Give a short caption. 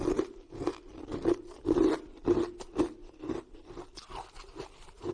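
Close-up crunching and chewing of mouthfuls of shaved ice and hard ice chunks.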